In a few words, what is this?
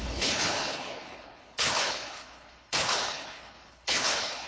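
pistol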